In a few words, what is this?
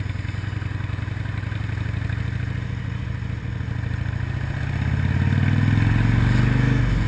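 motorcycle engine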